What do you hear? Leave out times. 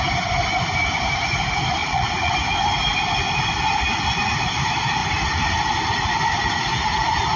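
Breda A650 subway car running through a tunnel, heard from inside the passenger cabin.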